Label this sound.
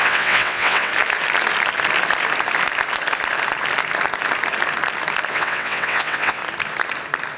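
applause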